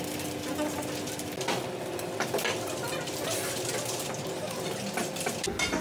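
Scattered light clicks and taps from a small tool and parchment paper being handled on a desk, over a faint steady hum. The clicks come in a few clusters, the sharpest in the middle and several close together near the end.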